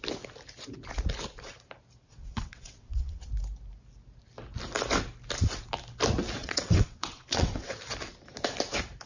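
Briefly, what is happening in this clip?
Hands squeezing, folding and stretching a sticky, glossy slime: a run of irregular sticky clicks, crackles and pops.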